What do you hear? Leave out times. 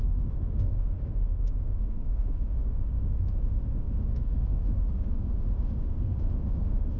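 Volvo 740 GL driving at a steady speed: a constant low rumble of engine and road noise with no revving or gear changes.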